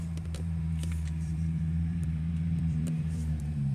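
A motor engine idling with a steady low hum, stepping up slightly in pitch near the end, with a few light clicks over it.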